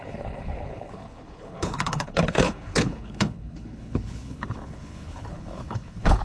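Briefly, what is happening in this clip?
A run of knocks and clunks.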